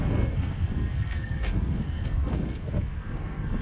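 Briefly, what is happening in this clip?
Wind buffeting the action camera's microphone: a loud, uneven low rumble throughout, with scattered brief clicks and knocks over it.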